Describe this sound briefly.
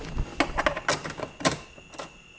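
Car key and ignition being handled: a flurry of small clicks and rattles.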